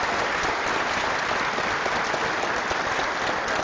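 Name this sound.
applause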